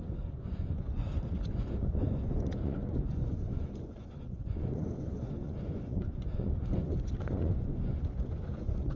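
Wind buffeting the camera microphone as an enduro mountain bike rolls fast down a dirt trail, with tyre rumble and repeated sharp rattling clicks from the bike over the bumps.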